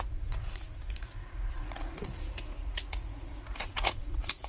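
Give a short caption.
Scattered light clicks and taps from a smartphone and its packaging being handled, irregular and unevenly spaced.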